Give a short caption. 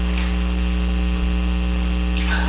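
Steady electrical mains hum, with a few faint knocks and rustles of handling scattered over it.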